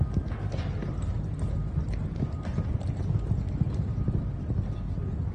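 Hoofbeats of an American Quarter Horse gelding galloping a barrel pattern on soft arena dirt, an uneven patter of strikes over a steady low rumble.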